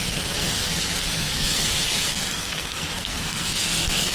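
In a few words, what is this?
microlight aircraft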